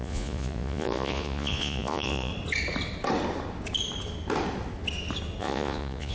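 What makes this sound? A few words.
tennis ball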